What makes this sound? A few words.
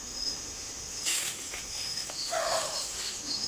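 crickets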